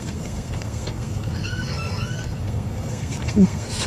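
A newborn cockapoo puppy giving one short, high-pitched, wavering squeal about halfway through, over faint rustling and ticks of hands handling it.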